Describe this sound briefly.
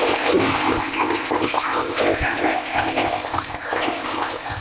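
Continuous water sloshing and splashing from a person wading through knee-deep floodwater and jabbing a multi-pronged fishing spear into it.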